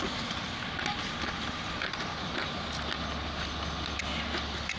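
Plastic lid being pressed down onto a plastic bucket: a string of sharp, irregular clicks and snaps as the rim is pushed into place. A low steady hum runs underneath.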